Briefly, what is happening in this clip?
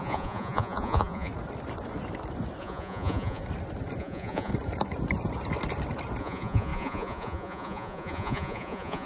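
Wind buffeting the microphone over the rumble of a fat-tire electric bike being ridden, with scattered clicks and knocks from the bike and terrain.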